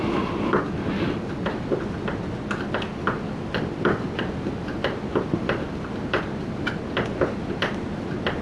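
Screwdriver turning a small hex-head sheet metal screw into a wooden board, giving irregular light clicks and ticks, about one or two a second.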